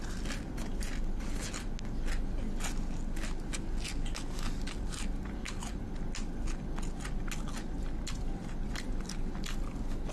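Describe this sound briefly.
Dry puffed rice crunching and crackling with many small clicks as it is squeezed and mixed by hand with samosa filling in a stainless-steel bowl.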